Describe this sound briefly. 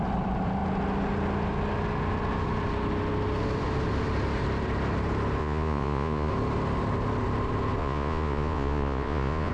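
Go-kart engine running hard on a lap, heard from the driver's helmet. Its pitch drops and climbs again several times as the kart slows for the bends and accelerates out of them, over steady wind and road noise.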